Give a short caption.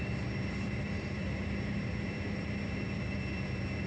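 Heavy tropical downpour heard as a steady, low rumbling roar mixed with road traffic.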